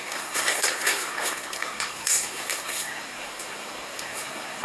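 Light clicks and paper rustles from hands handling a white plastic drone transmitter and a paper label, with a louder knock near the end.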